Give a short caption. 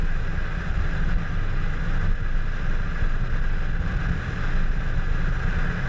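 Chevrolet Camaro 1LE driven at speed on a road course: steady engine and road noise, with no pause or break.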